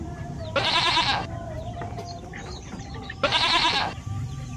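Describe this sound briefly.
Goats bleating loudly.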